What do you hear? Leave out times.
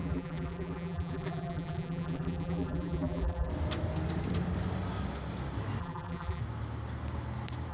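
Street traffic: vehicle engines running with a low hum.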